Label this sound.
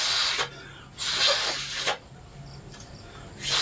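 balloon air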